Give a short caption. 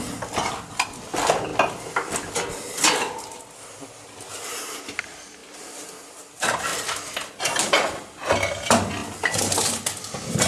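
Loose rock and broken stone slabs clinking, knocking and scraping underfoot and under hand as people clamber over the rubble on a narrow tunnel floor: an irregular string of sharp clinks and knocks.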